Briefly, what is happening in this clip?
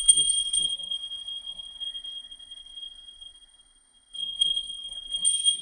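Brass suzumushi furin (Japanese wind chime) ringing, its clapper striking at irregular moments so that one clear high tone with a fainter higher overtone rings out and decays after each strike.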